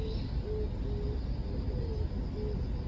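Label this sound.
outdoor ambience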